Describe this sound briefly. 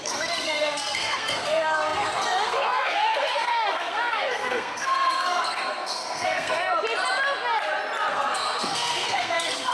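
Live basketball game sound in a gym: the ball bouncing on the hardwood court, sneakers squeaking, and indistinct calls from players and spectators, echoing in the hall.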